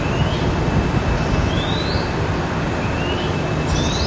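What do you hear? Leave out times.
A bird calling.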